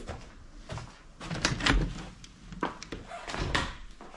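A door being opened and shut, with a few knocks and a latch clunk between about one and a half and three seconds in.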